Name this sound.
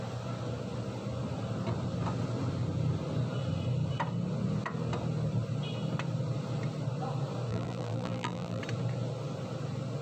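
hammer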